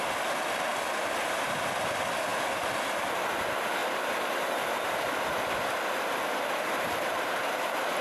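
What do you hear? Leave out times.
Flash-flood water rushing through a desert wadi: a steady, even rushing noise.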